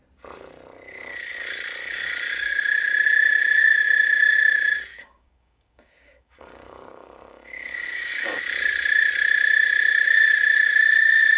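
Piccolo head joint blown on its own with flutter-tonguing (frullato, a rolled tongue 'FR'): two long notes, each starting as a rough, breathy buzz and settling into a high whistling tone that grows louder.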